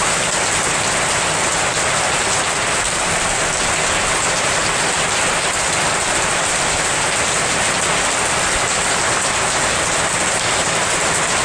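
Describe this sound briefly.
Heavy rain pouring down steadily, splashing onto wet paving and leaves.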